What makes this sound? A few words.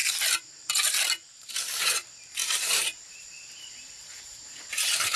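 trowel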